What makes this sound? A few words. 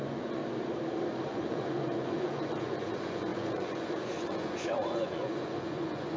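car engine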